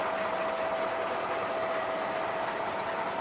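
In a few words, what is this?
truck engine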